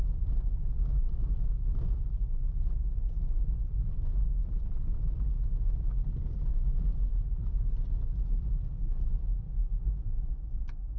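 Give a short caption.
A car driving, heard from inside: steady low rumble of the engine and tyres on the road.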